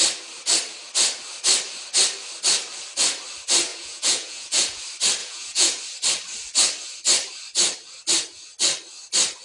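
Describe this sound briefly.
Kapalabhati breathing.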